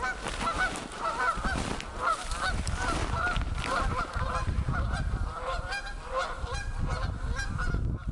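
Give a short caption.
A flock of Canada geese honking continuously, many short calls overlapping.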